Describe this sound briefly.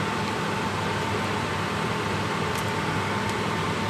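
Steady hum and hiss of a kitchen fan.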